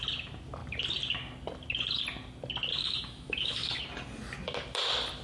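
A man gulping a drink from a large gym water jug: five squeaky swallows about a second apart, then a loud breathy rush of air about five seconds in.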